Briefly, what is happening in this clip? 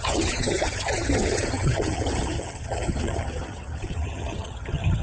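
Shallow water splashing and sloshing close to the microphone.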